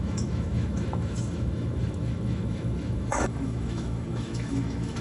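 Steady low kitchen hum with one sharp clink of metal dishware about three and a half seconds in.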